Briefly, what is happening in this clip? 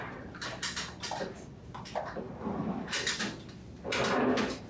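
LG French-door refrigerator being pulled out from the wall and swivelled on the floor: its rollers and feet scrape and rumble in several uneven bursts as it is moved.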